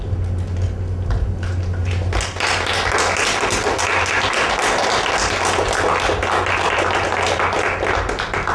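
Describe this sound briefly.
A small audience clapping.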